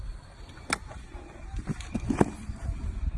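Low rumble of a golf cart moving over grass, with two sharp knocks about a second and a half apart as the rider tumbles out onto the turf.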